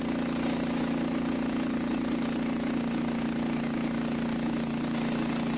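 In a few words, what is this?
sawmill engine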